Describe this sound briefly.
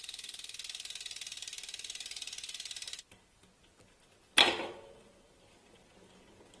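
Rear freehub of a gravel bike wheel clicking fast and evenly as the wheel spins freely in a stand, in two stretches, with one sharp click between them. The brake pads are not rubbing on the rotor.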